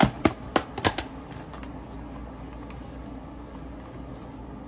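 A run of about five sharp plastic clicks and snaps in the first second or so, from the clear plastic container of paper coffee filters being opened and handled. This is followed by faint paper rustling as a filter is pressed into a ceramic pour-over dripper.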